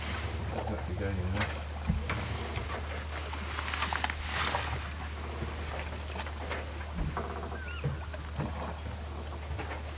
Kildonan Bay, Isle of Eigg - Two Anchors & No Wind
Recorded with a pair of DPA 4060s, an Aquarian Audio H2a hydrophone and a Sound Devices MixPre-3